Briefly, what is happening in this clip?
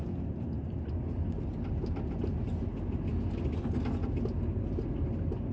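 Lorry's engine and tyres rumbling steadily, heard from inside the cab while driving slowly through town.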